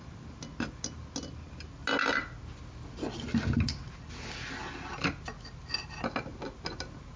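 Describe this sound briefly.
Scattered light clinks and knocks of a wire hook and metal against a glass jar as a steel wrench is hung in a nickel-plating bath.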